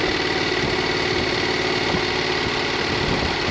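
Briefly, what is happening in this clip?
Triumph Thunderbird motorcycle engine running steadily at a relaxed cruise under wind rush, its pitch drifting gently up and down with the throttle.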